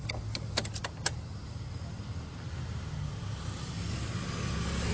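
Daelim Q3 scooter engine running at idle, a steady low hum that grows a little louder near the end, with several sharp clicks in the first second or so.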